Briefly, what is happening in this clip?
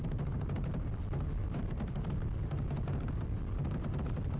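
Faulty microphone audio: a loud, steady crackling noise over a low rumble, with no speech in it.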